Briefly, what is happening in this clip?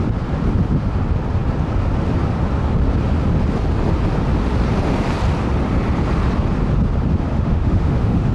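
Wind buffeting the microphone of a camera mounted on the bonnet of a moving car.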